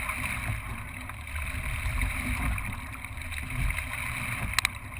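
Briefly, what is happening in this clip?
Racing single scull under way: a steady rush of water and wind along the hull.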